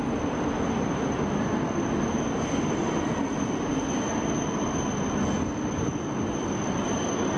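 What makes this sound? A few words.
train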